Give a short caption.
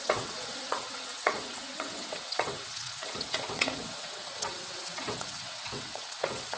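Chopped ginger, garlic, onion and red chilli sizzling in hot oil in a wok, stirred with a wooden spatula that knocks and scrapes against the pan.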